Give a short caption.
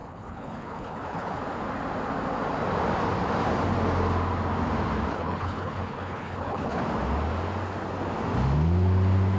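Insects chirping in a steady repeating rhythm.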